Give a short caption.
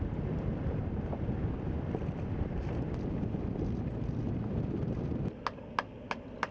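Outdoor wind noise on the microphone, changing abruptly at several cuts.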